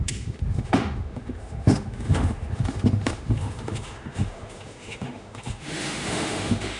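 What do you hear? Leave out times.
Irregular knocks and clatter of pliers and a bare fan motor being handled on a wooden workbench.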